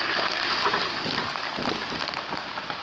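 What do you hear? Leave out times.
Tyres crunching and crackling over wet rock and loose stones as an SUV crawls across a rocky trail: a steady crackly noise with many small clicks.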